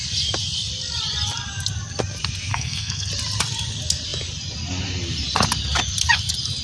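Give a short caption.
Wet mud squelching and sloshing as hands dig through a shallow muddy pool and work a metal bowl into the mud, with scattered sharp wet slaps and clicks.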